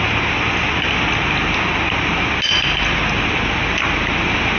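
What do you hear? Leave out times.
Light, scattered taps and clinks of a spoon against a glass baking dish while a chicken layer is spooned onto lasagna, over a steady background hiss.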